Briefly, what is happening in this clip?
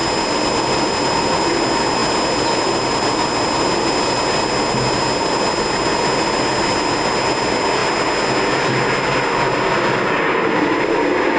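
Steady rushing noise that holds at one level throughout, with a thin constant high whine over it.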